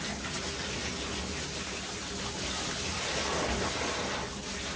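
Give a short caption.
Water running steadily into a tub as a dog is bathed, a continuous rushing hiss.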